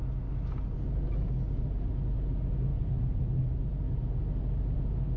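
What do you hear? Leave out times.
Steady low drone of a truck's diesel engine and tyre noise, heard from inside the cab while cruising on the highway with the truck running empty.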